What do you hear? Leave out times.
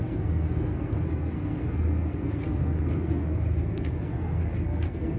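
Steady low rumble and hum of a vehicle in motion, with faint scattered ticks.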